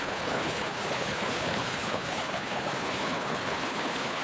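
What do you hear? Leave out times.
Ocean surf: small waves breaking and washing up the sand in white foam, a steady rushing wash.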